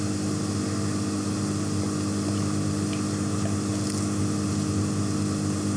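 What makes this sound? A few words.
mains hum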